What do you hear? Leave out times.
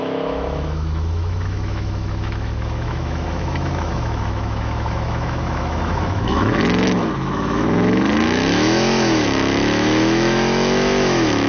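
Ram TRX's supercharged 6.2-litre V8 through a custom dual exhaust with valves.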